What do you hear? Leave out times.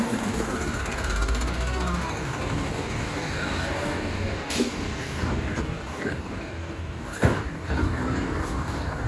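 A natural-gas Autocar garbage truck with a McNeilus ZR automated side-loader body running as it works a cart.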